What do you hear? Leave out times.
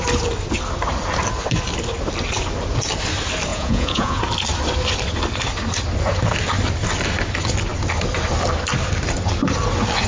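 Mouth and hand sounds of eating rice and curry by hand: irregular wet clicks and smacks of chewing and of fingers mixing rice on plates, with a low steady hum underneath.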